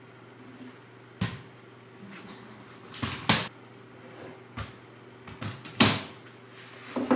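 Steel bar clamps being adjusted and tightened on a table glue-up: a string of sharp metal clacks and knocks, about seven in all, the loudest about five and a half seconds in.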